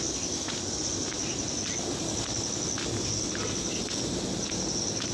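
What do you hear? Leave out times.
Footsteps crunching on a loose gravel-and-stone dirt road at a walking pace, over a steady high buzzing of insects.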